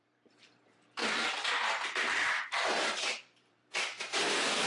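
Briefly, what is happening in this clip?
Duct tape being pulled off the roll and wrapped around a chair in two long, loud rips.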